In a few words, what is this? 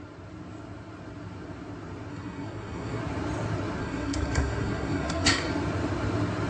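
ladle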